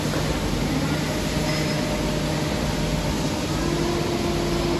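Heyligenstaedt Heynumat 21U CNC lathe running with a steady mechanical hum and noise. A faint tone in it steps up a little in pitch about three-quarters of the way through and holds.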